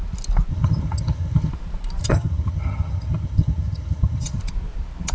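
Irregular metallic clicks and knocks of via ferrata climbing gear: lanyard carabiners and hardware striking and scraping along the steel safety cable and rock. The sharpest knock comes a little over two seconds in, over a low rumble.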